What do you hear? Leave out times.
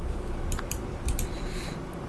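A scattering of faint, irregular clicks from a computer mouse and keyboard as a URL is pasted into a web form.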